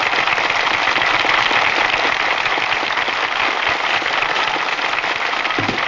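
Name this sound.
audience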